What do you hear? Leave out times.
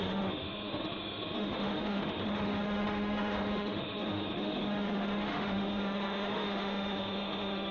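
Model airplane's motor and propeller recorded by a camera strapped under the plane in flight: a steady drone buried in heavy wind rush.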